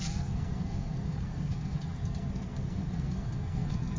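Floured chicken pieces for karaage sizzling and crackling in hot frying oil at about 180 °C in a frying pan, with a short loud burst of sizzle as a piece goes into the oil at the start. A steady low rumble runs underneath.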